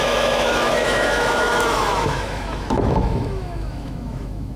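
Heat gun blowing hot air onto low-temperature solder heat-shrink connectors to melt the solder and shrink the sleeves. The steady blowing sound holds for about two and a half seconds, then fades gradually, with a sharp click about three seconds in.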